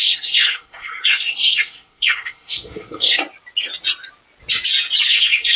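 Budgerigars chattering: a run of quick, high chirps and warbles in short bursts, loudest about five seconds in.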